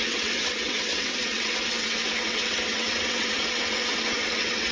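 Electric mixer grinder running steadily at full speed, its small jar grinding dry-roasted whole spices and almonds into a powder.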